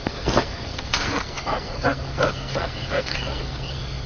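A run of short animal calls, about eight in quick succession, over a faint steady background.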